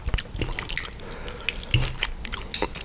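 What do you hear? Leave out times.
Chewing squid ink pasta with shrimp up close: a dense run of irregular wet mouth clicks and smacks.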